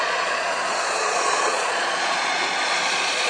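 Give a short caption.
Steady FM static hissing from a portable Full Band Radio Receiver's speaker, tuned to a weak signal around 89.6–89.7 MHz with no station coming through clearly.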